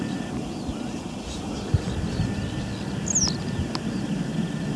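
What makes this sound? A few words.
bird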